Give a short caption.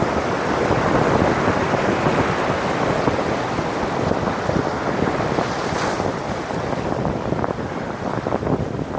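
Ocean surf washing in over rocks and sand, a steady rushing wash.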